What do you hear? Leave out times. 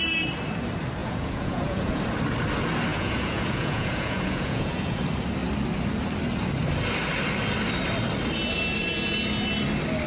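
Steady road traffic noise from trucks and cars on a waterlogged road.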